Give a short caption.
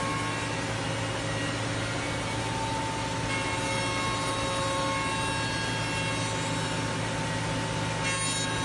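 5-axis CNC router spindle running with its cutter machining a curved wooden workpiece: a steady whine over a low hum.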